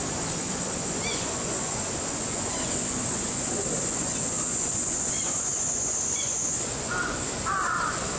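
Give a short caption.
Cicadas buzzing steadily at a high pitch.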